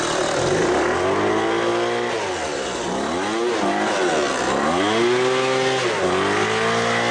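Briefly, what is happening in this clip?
Poulan Pro 200 MPH handheld leaf blower's two-stroke engine running, blipped up and down several times.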